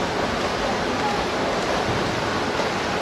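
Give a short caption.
Steady rushing noise of an indoor pool during a race: water churned by swimmers doing front crawl, blended with faint spectator voices in the echoing pool hall.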